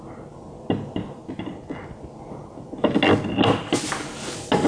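Metal clinks and scrapes as an AP Racing brake rotor is fitted onto the car's front hub. A few faint clicks come about a second in, then a louder cluster of clinks about three seconds in and one more near the end.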